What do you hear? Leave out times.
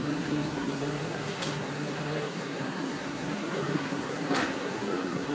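Hitachi mini excavator's engine running steadily, with four brief knocks spread through.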